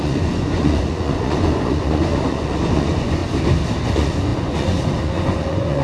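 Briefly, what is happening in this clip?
Trensurb electric commuter train running steadily, heard from inside the carriage: a continuous rumble of wheels on the rails.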